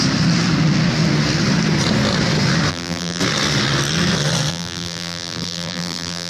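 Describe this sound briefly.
Motocross motorcycle engines revving on a dirt track, the pitch rising and falling as the bikes accelerate, jump and back off.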